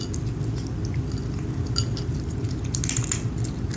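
A cat eating wet canned cat food, with small sharp wet clicks of chewing and licking: one about two seconds in and a quick run of several, the loudest, just after three seconds.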